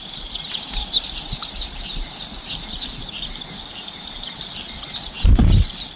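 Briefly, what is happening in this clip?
A steady high-pitched insect-like drone with fast, high chirping over it.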